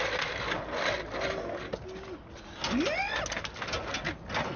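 Office chair casters rolling over asphalt, a steady noise that fades out about two and a half seconds in, with a short rising voice cry. Then a few knocks and clunks, as of a shipping container's door latch being handled.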